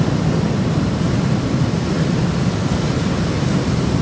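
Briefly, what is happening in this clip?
Steady, unchanging machinery noise with a strong low hum, with no distinct knocks or changes: conveyors and a forklift running in a produce packing shed.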